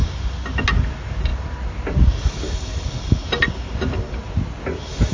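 Scattered light clicks and taps, in no regular rhythm, from hand work on the stopped engine of a 1926 Caterpillar Sixty crawler tractor, with a soft hiss twice.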